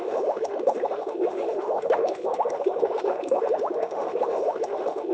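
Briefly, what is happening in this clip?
Steady bubbling water, a dense, unbroken stream of small bubbles popping, with no change in pace or level.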